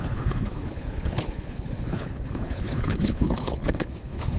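Wind buffeting the microphone over choppy sea water around a kayak, a steady loud rumble, with a cluster of sharp clicks and knocks about three seconds in as a fish and tackle are handled on the kayak's deck.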